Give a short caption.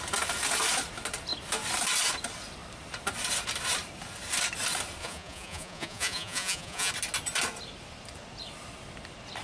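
A large wheel-type tube cutter rolling around a 6-inch copper rigid coaxial transmission line, its cutting wheel scoring through the wall with a loud scraping and ringing of the pipe.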